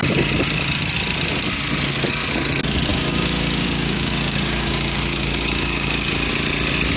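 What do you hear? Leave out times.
Pressure washer's 7 hp 170F single-cylinder petrol engine running steadily, with water spray from the surface cleaner hissing over the engine hum.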